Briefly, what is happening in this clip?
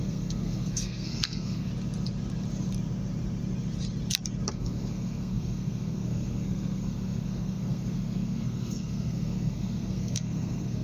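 Steady engine drone and tyre and road noise inside a moving vehicle's cabin at highway speed.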